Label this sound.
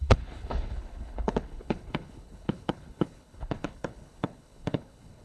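firework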